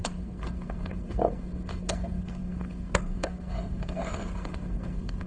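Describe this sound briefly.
Close-up eating sounds: scattered short, crisp clicks and crunches as crunchy granola is chewed and a metal spoon and metal straw knock against a glass cup.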